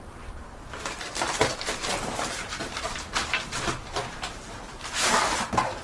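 Handling noise as parts and packaging are moved about: a run of irregular clicks, rustles and light knocks, with a longer scraping swish about five seconds in.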